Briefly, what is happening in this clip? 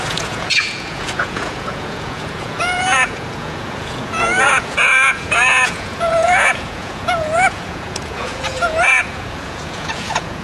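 Baby macaque crying over and over.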